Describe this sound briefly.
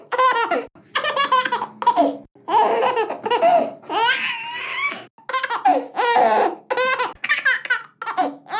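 Baby laughing in repeated high-pitched bursts, broken by brief silences.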